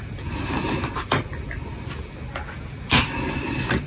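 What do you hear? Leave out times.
Tarot cards being drawn off the deck and laid down one by one on the table.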